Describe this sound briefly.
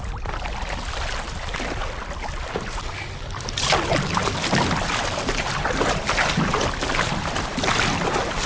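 Water splashing and lapping around a stand-up paddleboard, with wind buffeting the microphone.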